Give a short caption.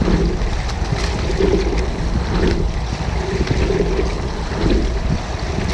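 Rowing shell being sculled on calm water.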